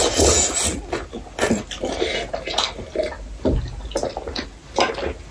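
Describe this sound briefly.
Close-up eating sounds of two people chewing mutton momos and sipping, made up of many soft, scattered mouth noises and small clicks.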